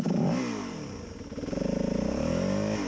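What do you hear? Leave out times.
Yamaha WR250 dirt bike's single-cylinder four-stroke engine pulling away from a standstill.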